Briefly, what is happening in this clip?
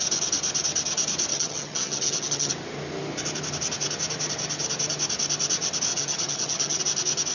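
Felt-tip marker scratching and rubbing on paper in rapid back-and-forth strokes as an area is coloured in solid. Faint and steady, with a few brief pauses between bursts of strokes.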